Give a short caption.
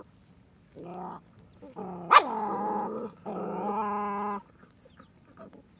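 Young dogs squabbling over food.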